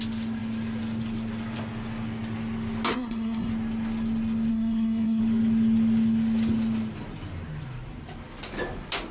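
Schindler lift's variable-frequency drive hum during a ride: a steady, even tone that grows a little louder and then stops about seven seconds in as the car comes to rest. A single sharp click sounds about three seconds in, and near the end clicks and a rush of noise come as the car doors start to open.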